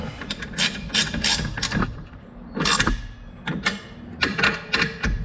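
Hand socket ratchet clicking in short back-and-forth strokes as the bike's disc brake caliper bolts are tightened with the brake lever held squeezed.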